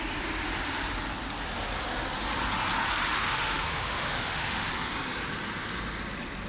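A car going past on a wet, slushy road: a rush of tyre hiss that swells to a peak about three seconds in and then slowly fades. The sound starts and stops abruptly.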